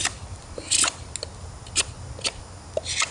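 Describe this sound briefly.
Hand carving of cedar with a knife: a series of short, sharp cutting clicks.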